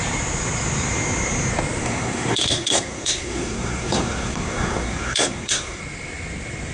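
A run of sharp, light metallic clicks starting about two and a half seconds in, some in quick pairs, over a faint steady hiss.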